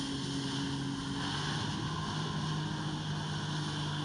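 A jet ski's engine runs at steady high revs, pumping water up the hose to a flyboard. It makes a steady drone with a rushing hiss over it.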